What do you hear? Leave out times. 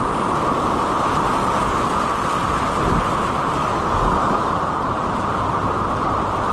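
Steady, even rush of river whitewater around a kayak, heard close up.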